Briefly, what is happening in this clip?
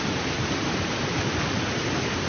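Water rushing and churning along the side of a moving boat: a steady, even rush with no breaks.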